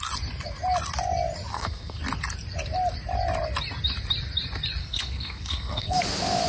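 A dove cooing, a short note then a longer one, repeated about every two seconds and stopping about five and a half seconds in, over sharp crackling clicks from the crisp skin of grilled eel being torn apart by hand. A run of short high bird chirps comes near the middle.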